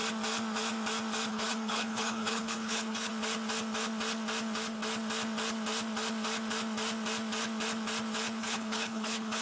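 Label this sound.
car engine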